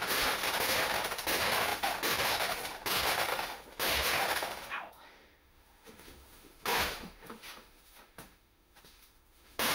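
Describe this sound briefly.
Hammer blows and stomps on a broken LCD monitor's glass panel lying on a brick floor: sharp impacts with the glass cracking and crunching.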